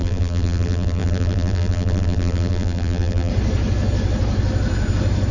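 Pickup truck engine running at low speed, a steady low note, as the truck creeps forward at the driver's pace.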